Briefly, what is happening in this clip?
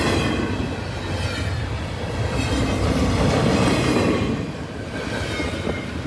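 Double-stack intermodal train of loaded container well cars rolling past at close range: a continuous rumble and rattle of steel wheels on the rails, rising and falling as the cars go by, with intermittent wavering high squeals from the wheels.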